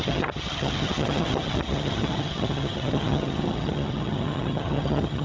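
Typhoon wind buffeting the microphone in irregular gusts over the steady rush of high storm surf breaking on the shore.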